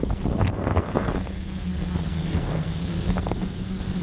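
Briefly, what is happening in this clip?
Quadcopter's electric motors and propellers buzzing, heard from a camera mounted on the craft.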